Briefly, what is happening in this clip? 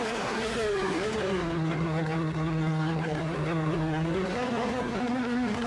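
Traxxas Slash 2WD XL5 RC truck driving, heard close up from a camera mounted on the truck. The whine of its brushed electric motor and gears steps and glides up and down in pitch as the throttle changes, over a steady rush of plastic tyres rolling on concrete.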